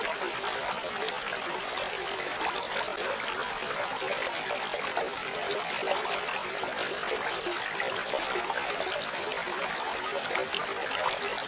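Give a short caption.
Steady trickle of running water, with small crackles throughout.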